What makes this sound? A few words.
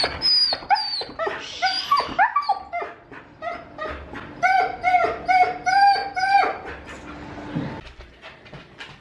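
dog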